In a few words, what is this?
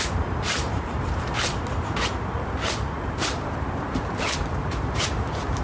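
clicks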